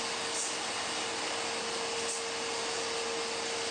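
Steady, loud machine noise: an even rushing hiss with one constant hum under it.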